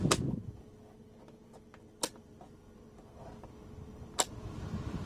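Rear AC blower of a Toyota Grand New Avanza, running again after a new blower resistor: its rushing airflow dies away within the first second. The fan-speed switch clicks a few times, and the airflow builds up again near the end.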